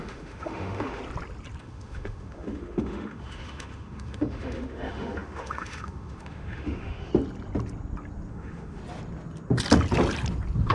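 Water and handling noise around a small fishing boat, with scattered light knocks and clicks. A louder cluster of knocks comes about nine and a half seconds in.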